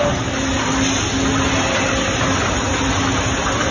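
Steady machinery noise from a Fanuc Roboshot electric injection molding machine and the plant around it: a continuous hiss with a steady low hum running under it.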